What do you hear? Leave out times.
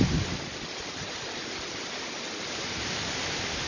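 Steady hiss of hurricane rain and wind.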